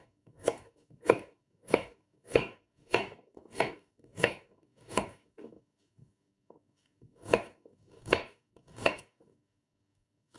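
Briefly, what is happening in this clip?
Kitchen knife slicing a raw carrot into rounds on a wooden cutting board.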